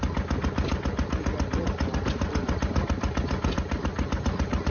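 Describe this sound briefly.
Antique stationary engine running at a steady, rapid beat, belt-driving an air compressor that pumps up an air tank.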